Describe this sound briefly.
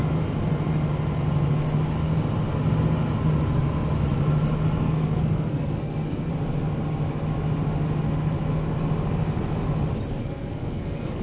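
Diesel engine of a MAN NG 313 articulated city bus, heard from on board while driving, running steadily with a strong low hum.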